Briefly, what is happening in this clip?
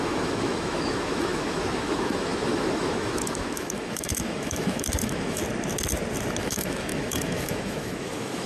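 Hand spice grinder being twisted over the meat.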